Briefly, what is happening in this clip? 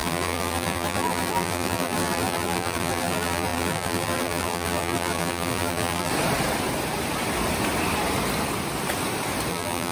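Steady rush of a mountain stream tumbling over rocks.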